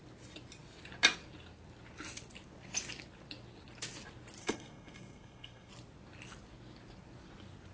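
Close-miked mouth sounds of a person eating instant noodles: slurping them in and chewing. There are a handful of short, sharp wet smacks and clicks with quiet stretches between them.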